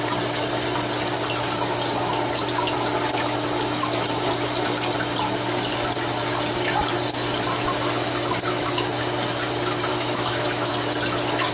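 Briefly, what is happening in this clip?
Water trickling, with a steady low hum underneath and scattered faint drips.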